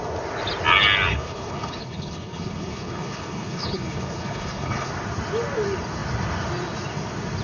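Evening savanna ambience: a steady high-pitched drone of insects over a low background hush, with one brief louder call about half a second in.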